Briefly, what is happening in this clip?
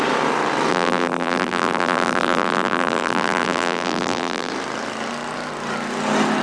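Several race car engines running hard around a dirt speedway track, their notes rising and falling as they rev through the bend.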